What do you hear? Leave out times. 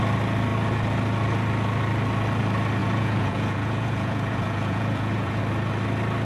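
Engine of a small off-road utility vehicle running steadily as it drives along a grass trail, a low even hum that grows gradually fainter.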